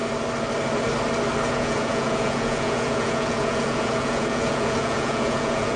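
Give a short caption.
Ceiling light-and-exhaust-fan combo unit running with a steady hum.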